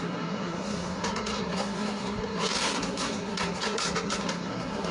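Light clicks and rustling of small objects being handled, a few scattered taps and a short rustle about three seconds in, over a steady background hum.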